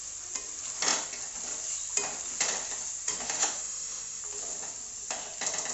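Wooden spatula stirring paneer cubes and peas in a kadhai of hot ghee, scraping and knocking against the pan several times over a light sizzle.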